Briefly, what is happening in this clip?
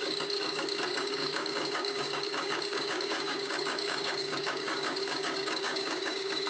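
Slitting saw on a milling machine cutting through a metal ring: a loud, steady high tone from the spindle and saw over a fast, even chatter of teeth biting the metal.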